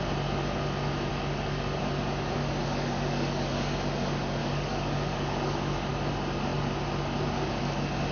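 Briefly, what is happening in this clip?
Steady low hum with a faint hiss underneath, unchanging throughout: background room tone with no distinct event.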